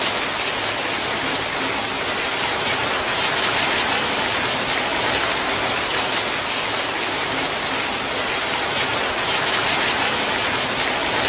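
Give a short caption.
Heavy rain pouring down, a steady, even hiss that neither builds nor fades.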